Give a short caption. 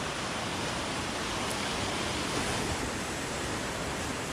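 Sea surf breaking over and washing around shoreline rocks: a steady rushing noise.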